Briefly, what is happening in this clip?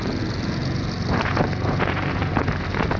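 Cruiser motorcycles running at low speed in a slow group ride, heard from a camera mounted on one of the bikes.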